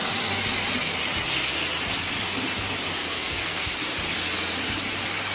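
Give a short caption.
Model train running steadily along the layout's track, its motor and wheels making a continuous, even sound.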